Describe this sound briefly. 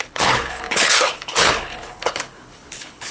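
Nerf foam-dart blaster being loaded, primed and fired: sharp plastic clicks and pops from the priming and the shots, and darts striking the table. A few spaced shots come first.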